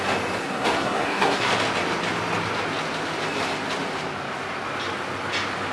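Diesel engine of a mobile pump set running steadily with an even low hum, with a few brief clatters at about a half, one and a half and five and a half seconds in.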